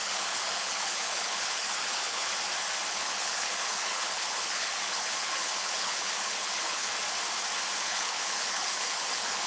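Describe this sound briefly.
Yanmar AE447 combine harvester running steadily under load as it cuts and threshes standing grain: a loud, even engine and machinery drone with a constant hum over a broad hiss.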